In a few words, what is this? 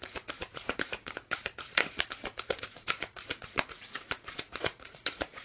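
card shuffling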